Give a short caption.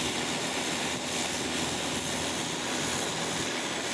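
Longtail boat engine running steadily under way, a continuous drone.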